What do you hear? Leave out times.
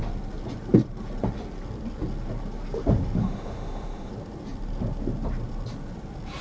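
Irregular knocks and clatter of gear and hull aboard a small fishing boat, over a steady low rumble.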